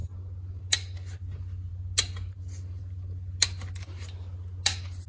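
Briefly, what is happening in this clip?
A cordless impact driver runs the valley-cover bolts down on a 5.3 V8 in several short, loud bursts of hammering.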